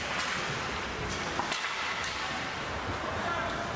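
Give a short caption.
Ice hockey play on a rink: a steady hiss of skates and arena noise.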